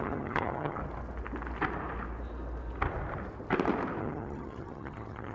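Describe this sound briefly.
Fireworks display.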